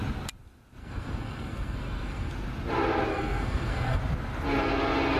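Norfolk Southern freight train passing: the steady low rumble of rolling freight cars, with the lead SD70M-2 locomotive's air horn sounding two blasts, a long one about three seconds in and a second starting shortly after and still going at the end. The sound briefly drops out about half a second in.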